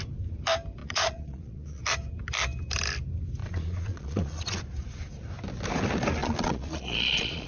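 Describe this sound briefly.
Handling of an RC car, its transmitter and a spare tyre in a foam packing case: hard plastic clicking and knocking.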